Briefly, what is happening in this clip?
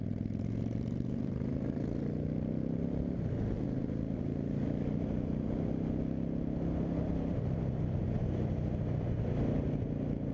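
V-twin cruiser motorcycle engine idling.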